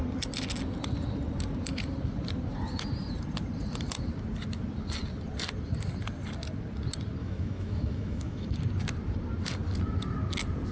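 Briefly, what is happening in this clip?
Phillips screwdriver working the small screws out of a three-position handlebar switch's clamp: scattered small clicks and ticks of metal on metal and of the handled parts.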